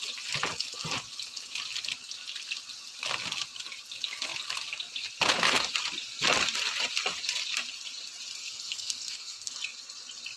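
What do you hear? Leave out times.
Food frying in hot pans on a gas stove: a steady high sizzling hiss, with scattered knocks and clatter of pans and utensils.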